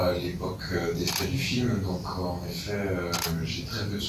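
A person speaking, with two sharp clicks, one about a second in and one near the end.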